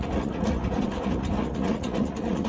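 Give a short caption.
Semi-trailer landing gear being cranked quickly by hand, its crank gearbox clicking and grinding in a fast, steady rhythm.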